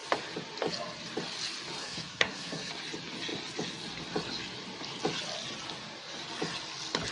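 Wooden spatula stirring and scraping thick glutinous rice in sweetened coconut milk around a nonstick pan, with irregular knocks and scrapes against the pan over a steady sizzle. The mixture is being stirred constantly as it thickens so it does not burn on the bottom.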